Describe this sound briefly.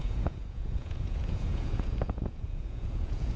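Wind rushing over the microphone of a riding mountain biker's camera, a loud steady rumble, mixed with the rattle of the bike on the trail and a few sharp knocks.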